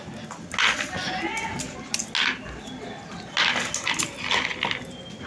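Roasted peanuts rattling and rustling in a plastic bowl as hands rub off their skins and pick them out, with several short, sharp clatters.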